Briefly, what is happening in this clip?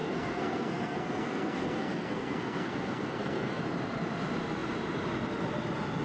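New York City Subway R160 train pulling out of an underground station: its electric propulsion whine steps up in pitch as it accelerates, over a steady rumble of wheels on rail.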